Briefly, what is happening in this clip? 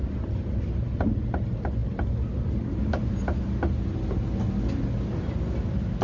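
Heavy cleaver chopping cooked pork on a thick wooden chopping block.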